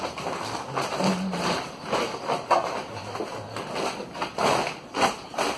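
Aluminium-foil-faced glass wool insulation (Isover Rolac Plata) crinkling and rustling in irregular bursts as it is handled and pressed by hand into a wall cavity between steel studs.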